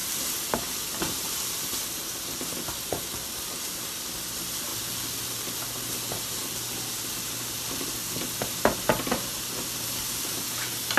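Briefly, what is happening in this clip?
Diced bell peppers sizzling in a frying pan with a steady hiss, stirred with a slotted spatula that clicks and scrapes against the pan now and then, in a few bunches.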